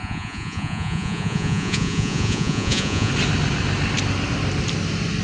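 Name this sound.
excavator engine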